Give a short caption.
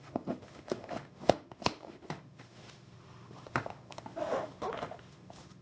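Cardboard box being handled and opened by hand.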